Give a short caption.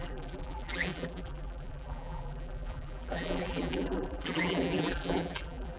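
Redcat Landslide RC truck's brushless electric motor whining up and down in about five bursts of acceleration, its pitch rising and falling with each throttle blip, with the tyres running over dirt and grass.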